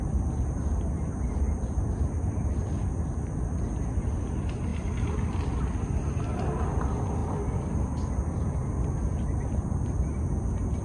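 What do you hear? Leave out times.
Outdoor ambience: steady high-pitched insect trilling over a low rumble of wind.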